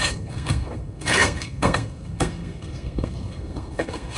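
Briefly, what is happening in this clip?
Long-handled flat-bladed lawn edger being pushed into turf and soil along a grass edge.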